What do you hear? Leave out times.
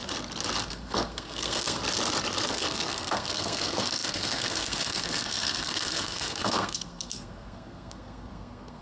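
Clear plastic zip-lock bags crinkling and rustling as hands rummage through them.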